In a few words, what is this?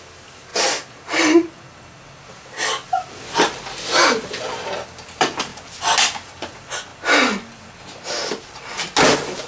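handling objects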